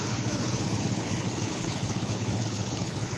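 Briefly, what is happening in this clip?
Road traffic: motorcycle, minibus and bus engines running together in a steady mix.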